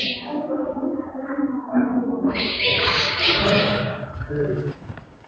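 Cave swallows chirping in quick clusters of short, high calls, one cluster at the start and another about two and a half seconds in.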